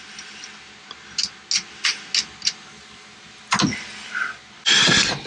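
Metal clicks of an open-ended spanner working the terminal nuts of a lead-acid battery, about five clicks a third of a second apart, then a knock and, near the end, a louder rattling scrape of metal and cables being handled.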